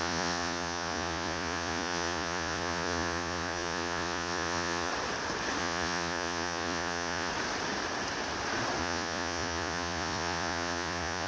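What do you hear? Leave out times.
A river in flood rushing steadily past a low concrete weir, its fast, muddy water churning without a break.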